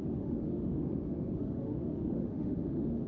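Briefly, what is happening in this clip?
Steady cabin roar inside a Boeing 737-300 in the climb after takeoff: the CFM56-3 engines and rushing airflow heard from a window seat over the wing, a low, even rumble.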